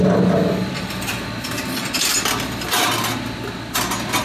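A thin stainless steel sheet with small metal clamps on its edges being handled and set down on the steel slats of a fiber laser cutter bed. A duller rattle at first, then several sharp metallic clicks and clinks over a low steady hum.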